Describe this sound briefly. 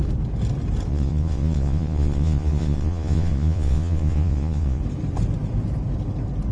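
A car driving on an unpaved gravel road, heard from inside the cabin.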